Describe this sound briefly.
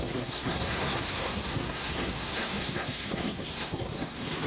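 GWR Modified Hall 4-6-0 steam locomotive hissing steam steadily as it runs slowly into a station, over the rumble of the train on the rails.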